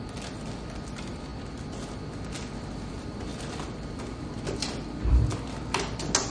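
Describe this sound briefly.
Light crinkling and rustling of metallic foil tassels and foil tablecloth being handled.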